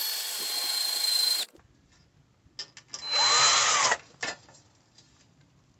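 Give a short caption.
Cordless drill with a small bit drilling a pilot hole through a metal mirror-clip rail: a short start and stop.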